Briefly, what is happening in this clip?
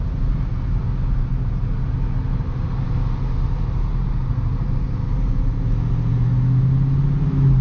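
Dodge Charger Daytona's 392 (6.4 L) Hemi V8 running at low revs while creeping in slow traffic, its low note wavering with small throttle changes.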